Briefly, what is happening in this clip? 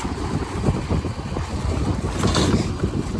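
Motor scooter being ridden, its engine and road noise running steadily, with a few sharp knocks along the way.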